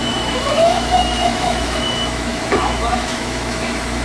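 Sliding side doors of a Metro-North commuter railcar closing with a sharp knock about three-quarters of the way through, over the train's steady standing hum.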